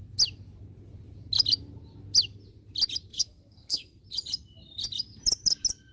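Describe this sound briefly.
Kolibri ninja (konin) sunbird singing vigorously: runs of rapid, sharp, high-pitched chirps and trills, broken by short pauses.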